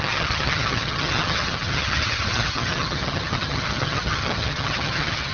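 Wind buffeting the microphone over steady road and vehicle noise, heard from the open back of a moving car.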